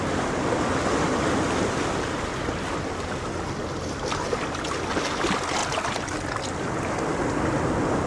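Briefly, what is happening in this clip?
Water rushing and splashing: a steady wash of water noise.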